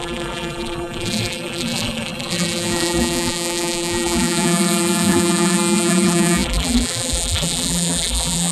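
Pen-style rotary tattoo machine running at about 7 volts, a steady buzzing hum as it lines practice skin with a 7-round liner needle. It stops suddenly about two-thirds of the way in.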